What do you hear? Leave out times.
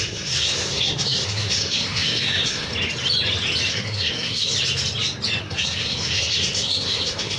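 A large flock of budgerigars chattering and chirping without pause, with wings fluttering as birds take off and land.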